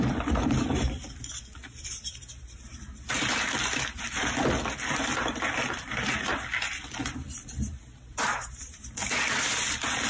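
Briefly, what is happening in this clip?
Hands squeezing and crumbling lumps of reformed gym chalk into powder: dry crunching and crackling in bursts, with softer stretches in between as the loose chalk is worked and let fall.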